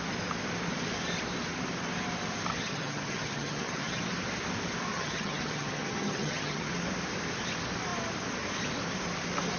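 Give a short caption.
Outdoor ambience: a steady low hum.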